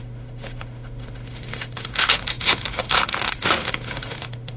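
Foil wrapper of a Fleer Ultra basketball card pack being torn open and crinkled: a run of crackling tears from about one and a half seconds in until about four seconds.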